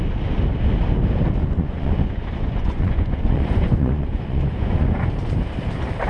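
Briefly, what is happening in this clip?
Wind buffeting a helmet-mounted camera's microphone at speed, over the clatter and rattle of a downhill mountain bike and its tyres on a rough, stony dirt trail.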